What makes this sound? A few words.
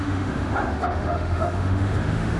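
dog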